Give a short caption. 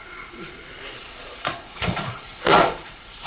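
A person breathing and moving about in a quiet room.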